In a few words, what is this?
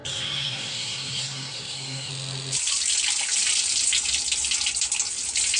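water pouring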